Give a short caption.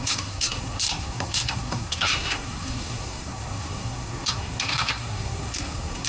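Ratchet socket wrench clicking in quick runs of strokes as nuts are tightened down by hand.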